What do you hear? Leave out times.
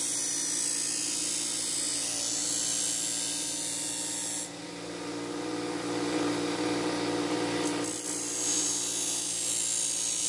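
Bench grinder motor running steadily while the edge of a Gerber machete is held against its compound-loaded MDF stropping wheel.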